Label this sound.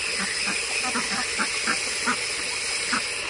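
duck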